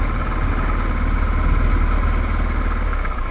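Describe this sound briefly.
Motorcycle engine running as the bike rides along a road.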